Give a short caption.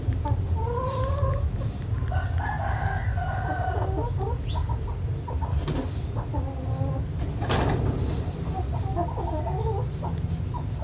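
Chickens clucking.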